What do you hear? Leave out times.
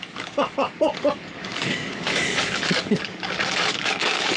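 A few short bursts of laughter.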